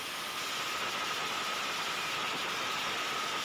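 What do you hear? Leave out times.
Racing motorcycle engine running loud and steady, with a constant high whine over it.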